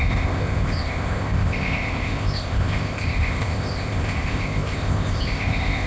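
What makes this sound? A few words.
bird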